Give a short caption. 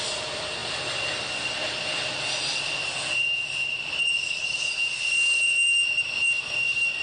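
A freight train's cars rolling past with a steady rumble of steel wheels on rail.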